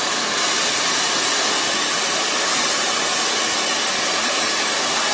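Hand-held blow dryer running steadily as it dries a dog's coat: an even rush of air with a faint motor whine.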